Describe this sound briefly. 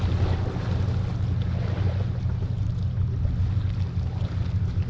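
Wind buffeting the microphone over waves at the shore, gusting unevenly, with a steady low hum underneath.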